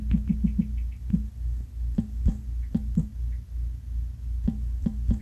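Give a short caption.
Smartphone on-screen keyboard clicking as text is typed, in single key clicks.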